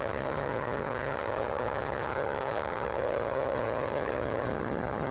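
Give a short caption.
Airbus A350's Rolls-Royce Trent XWB engines spooling up to takeoff power.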